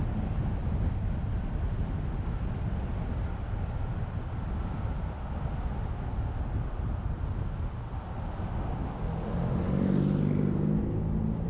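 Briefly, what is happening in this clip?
Car driving on city streets, with a steady rumble of engine and road noise.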